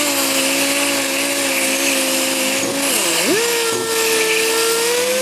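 Dual-action sander with 80-grit paper knocking down the high spots of hardened body filler on a car panel: a steady whine that dips briefly about three seconds in, then settles back.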